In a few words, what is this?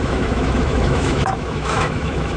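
frying food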